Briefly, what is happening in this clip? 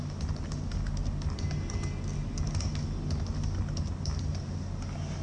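Computer keyboard typing in irregular runs of keystrokes, with a low steady hum underneath.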